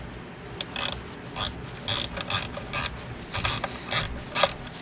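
Ratcheting wrench clicking in short, uneven strokes, about two a second, as the set screw in a tile saw guide wheel's hub is backed out.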